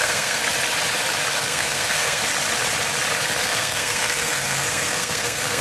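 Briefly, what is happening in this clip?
Hot oil in a pot crackling with scattered pops.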